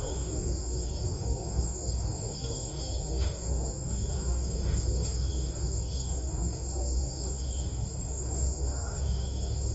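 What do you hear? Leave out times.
Insects chirping and buzzing.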